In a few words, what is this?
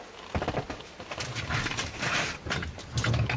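wiring handling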